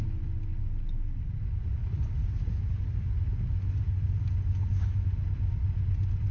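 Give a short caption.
A steady, loud low rumble.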